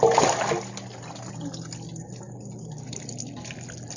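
Sliced yellowfin tuna pieces tipped into a basin of water with a splash a quarter-second in, the loudest sound, followed by water running steadily as the fish is rinsed.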